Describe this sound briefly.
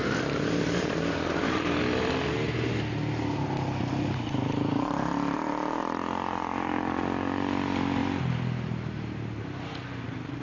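Enduro motorcycle engines revving up and down as the bikes ride past, the pitch rising and falling with throttle and gear changes.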